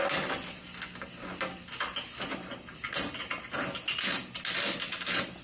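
Irregular metal clicks and taps as mounting bolts are threaded and snugged by hand into a metal skid guard under a car, with the plate and hardware knocking lightly against each other.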